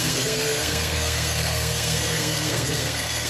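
Marinated chicken pieces tipped from a steel bowl into a hot pan of onion-tomato masala, setting off a steady sizzle that starts suddenly as the meat goes in. A steady low hum runs underneath.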